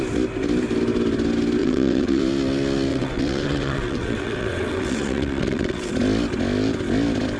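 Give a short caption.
KTM 300 XC two-stroke single-cylinder dirt bike engine under way, its pitch rising and falling over and over as the throttle is worked, with scattered clicks and clatter.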